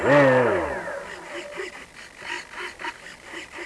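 The model plane's motor winds up briefly and then spins down, its pitch falling steeply over about a second.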